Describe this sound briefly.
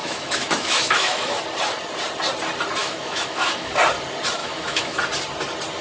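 Gloved hands and a spreader working epoxy-wetted fiberglass cloth over a wing leading edge: short, irregular rubbing and scraping strokes, faint.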